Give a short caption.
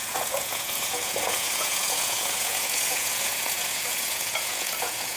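Pressure-cooked beef chunks tipped from a glass bowl into a hot wok of sautéed onion and garlic.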